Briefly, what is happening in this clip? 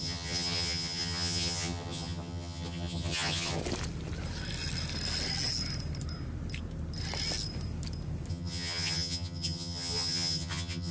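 Small spinning reel on an ice-fishing rod being cranked to wind in line: a mechanical whir with scattered clicks.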